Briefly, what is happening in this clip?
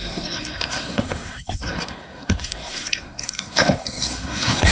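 Hands handling an album's printed sleeve and plastic wrapping: irregular rustling, crinkling and scraping.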